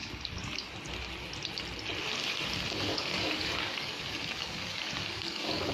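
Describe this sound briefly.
Sliced onions sizzling in hot oil in a metal karahi, with a wooden spatula knocking and scraping against the pan as they are stirred.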